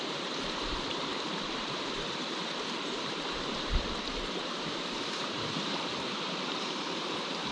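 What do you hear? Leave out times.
Fast-flowing creek water running steadily close to the microphone, with a few brief low bumps.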